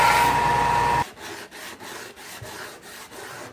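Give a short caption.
A few faint clicks.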